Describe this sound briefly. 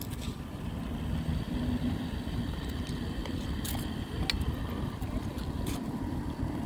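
Toy RC car's small electric motor running and its wheels rolling over asphalt.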